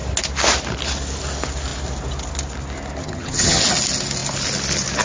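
Scattered crackles and clicks from a wood fire burning in a barrel smoker, over a steady low rumble, with a brief hiss about three and a half seconds in.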